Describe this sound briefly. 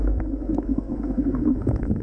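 Underwater sound in a swimming pool: the sound turns muffled as the camera goes under.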